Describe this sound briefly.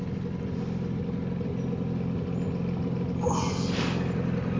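Johnson 9.9 outboard motor running steadily at slow trolling speed.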